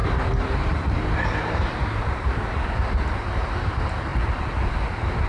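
Uneven low rumbling background noise, with no speech.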